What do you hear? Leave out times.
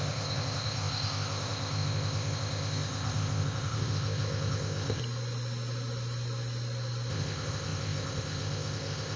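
Zumex automatic orange juicer running, a loud, steady low motor hum.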